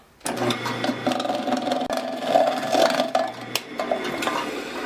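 Drill press running, its twist bit grinding and scraping sideways against the edge of a hole in a tin can's thin steel wall to enlarge it, a misuse of the bit. The steady motor hum stops a little before the end while the scraping goes on briefly.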